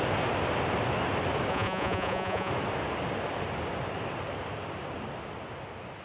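Steady rush of fast-flowing river water in spring flood, gradually fading out.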